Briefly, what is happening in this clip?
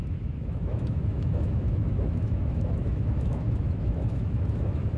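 Steady low rumble of a Shinkansen bullet train's passenger cabin at speed, with a few faint clicks along the way.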